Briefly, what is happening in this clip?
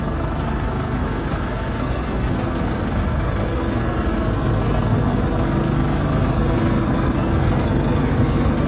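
Truck-mounted cement mixer running, its diesel engine turning over steadily at idle.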